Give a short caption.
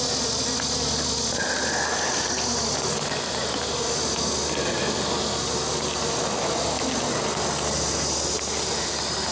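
Italian honey bees buzzing steadily over an open hive, a continuous low hum, with a few faint clicks as the frames are handled.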